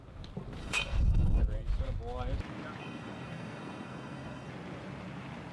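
A single sharp crack of a bat hitting a baseball in a batting cage about half a second in, followed by wind rumbling on the microphone and a brief faint voice. After that comes a steady outdoor hiss.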